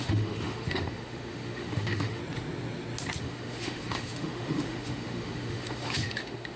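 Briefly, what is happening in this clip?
Metal parts of a car AC compressor clinking and knocking now and then as they are handled and pulled apart by hand, over a steady low hum.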